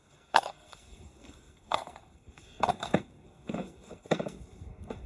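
Wooden knocks and clunks from a weathered plank and a wooden block being shifted and set in place: one sharp knock less than half a second in, then a run of irregular clunks.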